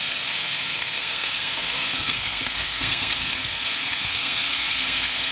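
Chopped vegetables (onion, garlic, carrot, asparagus and bell pepper) sizzling steadily in hot olive oil in a frying pan, with two short knocks at the very start.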